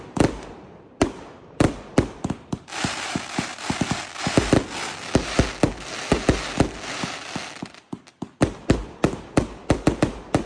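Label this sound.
fireworks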